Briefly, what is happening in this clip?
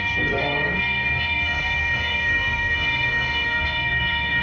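Railway level-crossing warning bell ringing continuously, a steady high ringing over the low rumble of freight cars rolling slowly past through the crossing.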